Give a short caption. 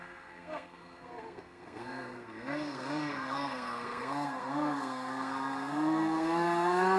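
Radio-controlled model seaplane's engine running.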